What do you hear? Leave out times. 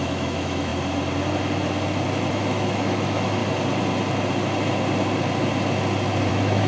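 Diesel engines of heavy road vehicles.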